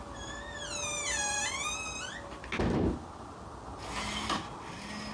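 Automatic door closer swinging a door shut on a voice command: a steady motor hum under a long high squeal that dips and rises again, then a loud knock about two and a half seconds in as the door shuts. Two short whirs follow near the end.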